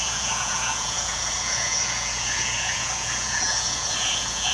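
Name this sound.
hair dryer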